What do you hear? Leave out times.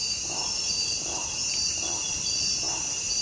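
Crickets chirping in a steady high-pitched chorus.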